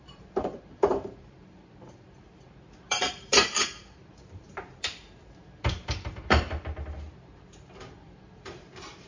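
Glasses and dishes clinking and knocking as they are set onto kitchen cabinet shelves. About five and six seconds in, two cabinet doors shut with heavier thuds, followed by a few lighter clicks and taps.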